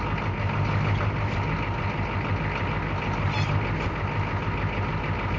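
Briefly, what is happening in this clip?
Chevrolet K5 truck's engine idling steadily.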